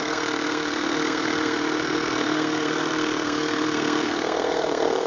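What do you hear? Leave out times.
Toyan FS-L200 two-cylinder four-stroke nitro model engine running steadily through twin stack exhausts.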